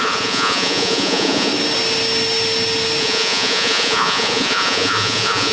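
Vacuum cleaner running steadily with a constant whine, its hose nozzle drawn along the wall corners to suck up dust.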